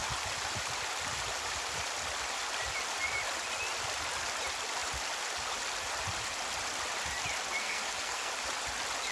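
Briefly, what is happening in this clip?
Shallow stream running steadily over a stony, pebbly bed.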